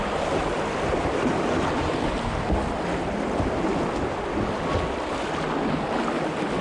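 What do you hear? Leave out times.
Whitewater rushing and splashing over shallow rocks around a kayak running a low-water rapid, as a steady loud wash with a few brief splashes, with wind on the microphone.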